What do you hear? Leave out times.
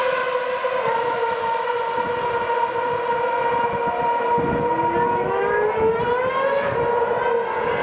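Formula One cars' 2.4-litre V8 engines running at high revs on track.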